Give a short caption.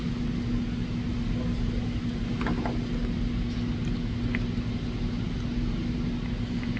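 Steady machine hum with one constant low tone. A few faint small clicks come from a small screwdriver and thermostat wires being worked into a thermostat backing plate's screw terminals.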